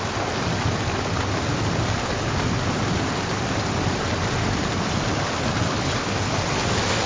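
Seawater surging and foaming among rocks, a steady rushing hiss.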